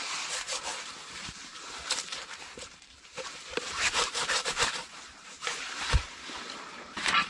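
Gloved hand scraping and sweeping dry leaf litter, pine needles and frozen soil, with crackly rustling in spells. A dull thud comes about six seconds in, then a sharp, loud clank of a metal sheet a little over a second later.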